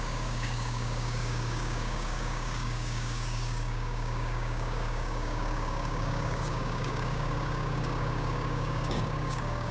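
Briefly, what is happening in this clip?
Roll-off garbage truck's diesel engine idling steadily.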